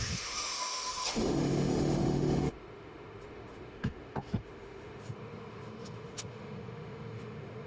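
BabaTools OCA bubble-remover autoclave rushing air with a loud hiss as its button is pressed, then a click about a second in and a coarser, lower rush of air that stops abruptly after about a second and a half. A few light clicks and taps follow.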